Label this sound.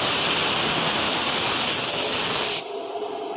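compressed air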